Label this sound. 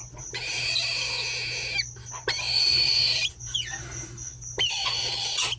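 cockatoo chick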